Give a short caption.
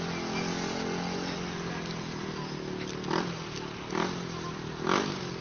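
TVS Ntorq scooter's small single-cylinder engine running at low speed, the pitch drifting up and down as the rider eases the throttle in slow traffic. A few brief, sharp street sounds stand out over it.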